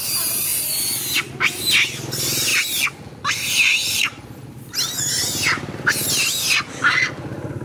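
Female long-tailed macaque screaming in fear, a rapid series of about seven or eight harsh screams each under a second, while carrying her newborn: a distress reaction to a bigger male threatening her and her baby.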